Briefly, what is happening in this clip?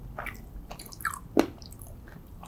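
Close-miked chewing and biting of soft, frosted rainbow pastries.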